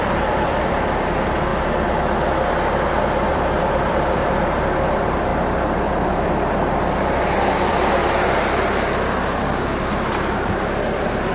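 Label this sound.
airport ramp noise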